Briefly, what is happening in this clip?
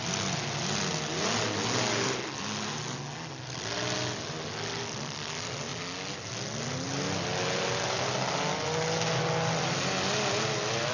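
Several compact demolition-derby cars' engines revving up and down at once, pitches rising and falling as they push and ram.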